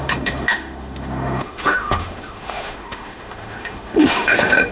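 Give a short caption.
Metal clinks and clatter of hand tools and brake parts as a rear axle shaft, brake rotor, caliper and wheel are refitted, sped up in a time-lapse.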